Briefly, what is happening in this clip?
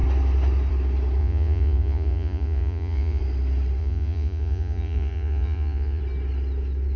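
Diesel-hauled passenger train passing.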